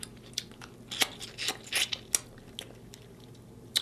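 Close-miked mouth sounds of biting and chewing snow crab leg meat: a string of sharp clicks, thickest about one and a half seconds in.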